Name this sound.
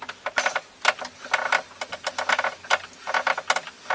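scissor lift mechanism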